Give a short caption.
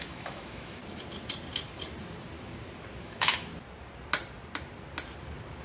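Scattered metallic clicks and clinks of a wrench working the 12 mm bolts that hold the fuel rail to the intake manifold.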